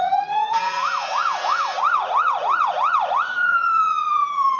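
An emergency vehicle's siren sounded briefly. It gives a rising wail, then a fast yelp of about three sweeps a second with a horn blast over its start, then a long falling wail that cuts off.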